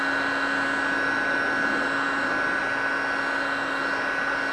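Heat gun running steadily, its fan blowing hot air over sun-faded plastic trim to bring its dark finish back: a steady high whine and a low hum over the rush of air.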